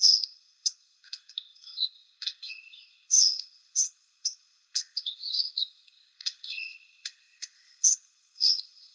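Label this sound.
songbird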